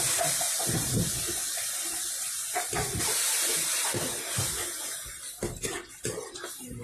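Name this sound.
cooking pan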